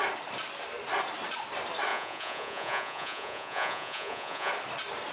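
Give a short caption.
10 HP New Era double-fuel stationary gas engine running.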